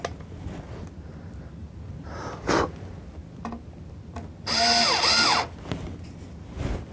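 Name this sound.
cordless drill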